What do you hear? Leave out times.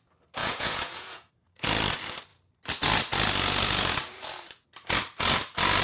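Cordless impact wrench run in about five short bursts, unfastening the lower control arm bolts.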